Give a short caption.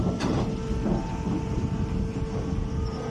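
Hydraulic straw baler's power unit humming steadily.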